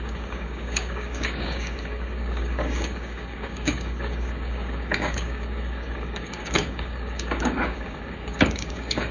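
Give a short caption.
Metal tongs clicking and scraping faintly against a metal sheet pan as fish steaks are turned over, in scattered clicks over a low steady hum.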